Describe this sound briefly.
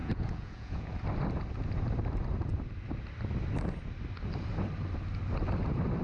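Heavy wind buffeting the microphone of a moving motorcycle, a continuous low rumble with the vehicle's running noise underneath and a few sharp ticks.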